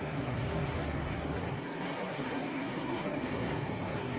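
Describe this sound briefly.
A passenger train running along the track, heard from its open-air viewing carriage: a steady, loud rush of wheel, rail and wind noise with a low rumble that comes and goes.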